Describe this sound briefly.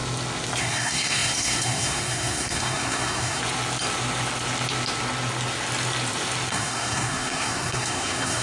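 Marinated fish pieces shallow-frying in hot oil in a pan.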